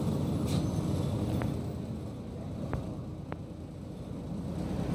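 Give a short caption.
City bus engine running under way, heard from inside the bus, a low steady rumble whose pitch climbs a few times as the bus accelerates, along with the noise of surrounding traffic.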